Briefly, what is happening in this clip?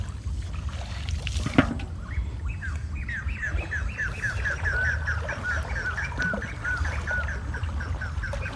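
Water sloshing as a person wades through a river pushing a large metal basin.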